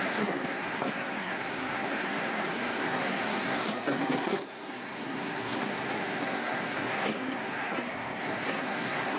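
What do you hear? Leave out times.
Reed Rico B112 two-die cylindrical thread rolling machine running with a steady hum, with frequent metallic clicks and knocks as the dies in-feed roll 1/2-20 threads into 4140 steel bar stock.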